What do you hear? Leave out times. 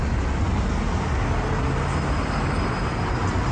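Road traffic: a car passing on the street.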